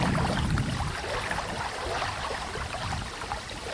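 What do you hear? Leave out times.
River water splashing and trickling close by: a steady noisy rush with many small splashes.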